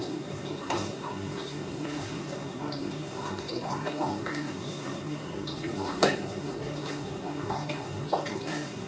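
Dried lavender being handled and packed into a copper still's column: soft rustles and small clicks, with one sharper click about six seconds in, over a steady hum.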